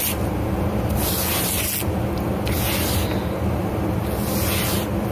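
A brush raked in repeated strokes across dyed fur fabric, smoothing it out, each stroke a short hiss coming roughly once a second. A steady low hum runs underneath.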